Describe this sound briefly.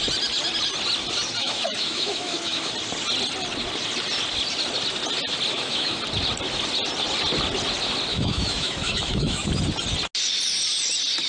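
A dense chorus of many birds chirping and calling.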